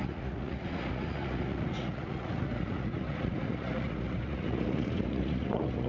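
Diesel engines of loaded six-wheel dump trucks running steadily, a continuous low rumble.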